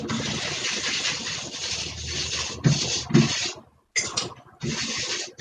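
Paintbrush scrubbing oil paint onto the painting: one continuous scrubbing for about three seconds, then a series of shorter separate brushstrokes.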